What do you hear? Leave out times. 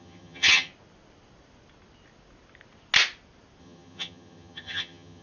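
Sharp metallic clacks from a ČZ 75 pistol's slide and magazine being worked by hand.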